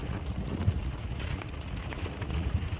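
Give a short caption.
Vehicle tyres crunching and crackling over a loose gravel road while driving, with a low rumble underneath.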